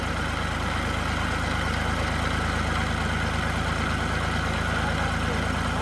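Diesel engines of two Eicher tractors, a 650 and a 333, running steadily with an even low hum.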